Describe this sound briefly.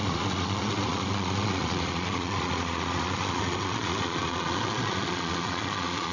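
BIMO rice combine harvester's diesel engine running steadily as the machine crawls on its tracks through deep, sticky paddy mud, harvesting rain-flattened rice.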